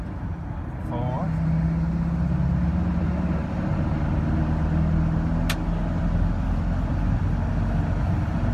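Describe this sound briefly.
Ford F-350 Super Duty's 6.8-litre Triton V10 engine pulling the truck up to highway speed, heard from inside the cab as a steady low drone with road noise.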